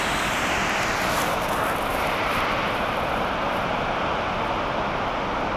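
Steady rush of a mountain river's white-water rapids pouring over boulders, an even noise that holds without a break.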